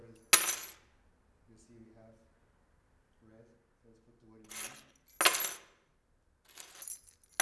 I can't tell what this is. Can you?
Sound effects > Objects / House appliances
Raw recording of a keychain rattles, shakes, drops, and grabs on a table, inside a classroom. Recording was done through Roland R26 recording device, using an AKG P220 large diaphragm condenser microphone.
shake, drop, grab